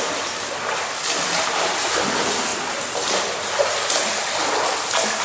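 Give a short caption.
Water splashing from a swimmer's strokes in an indoor pool, a continuous wash with a few louder splashes.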